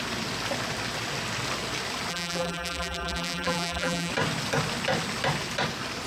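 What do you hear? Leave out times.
Bamboo being worked by hand on a pole platform: stretches of quick rhythmic scraping and tapping over a steady hiss.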